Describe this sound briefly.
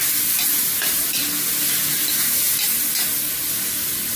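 Shredded cabbage and tomato sizzling in a metal wok over a gas flame, a steady hiss.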